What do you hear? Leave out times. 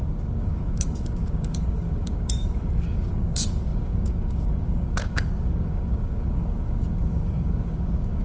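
Scattered sharp metallic clicks and taps of pliers and a ring-terminal cable lug being handled at a truck battery's terminal, over a steady low hum.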